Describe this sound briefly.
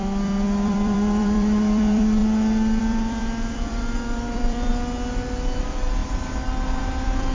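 Racing car's rotary engine heard from inside the cockpit under hard throttle, its pitch climbing steadily with road speed.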